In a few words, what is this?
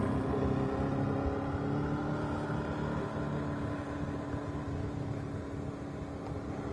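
model boat engine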